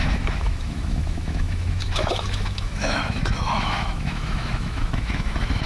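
Wind buffeting a head-mounted action camera's microphone as a steady low rumble, with handling rustles and a sharp knock about one and a half seconds in.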